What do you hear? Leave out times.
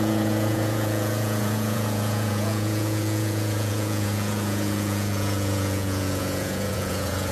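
Diesel engines of two Mitsubishi light trucks running steadily under load as they climb, the lead dump truck towing the loaded Fuso Canter by a chain.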